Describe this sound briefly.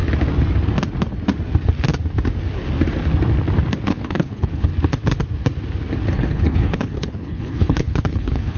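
Fireworks display going off in a continuous barrage: many sharp bangs and crackles in quick succession over a steady low rumble.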